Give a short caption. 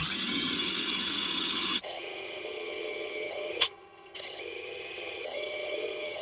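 Makita cordless drill spinning a wooden screwdriver handle against 150-grit sandpaper.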